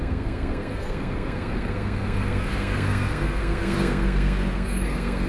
鹽埕區光明里, Kaoshiung City - soundwalk
In the morning, Walking in the streets, Traffic Sound
Kaohsiung City, Taiwan, 14 May 2014, 06:46